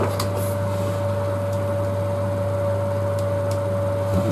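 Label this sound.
small parts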